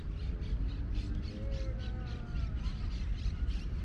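Outdoor ambience in a tree-lined plaza: wind rumbling on the camera microphone, with a quick run of short light clicks about three a second and faint distant calls that glide down in pitch.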